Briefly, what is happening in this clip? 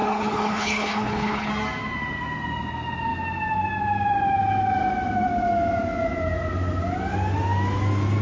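Fire engine's siren in a slow wail.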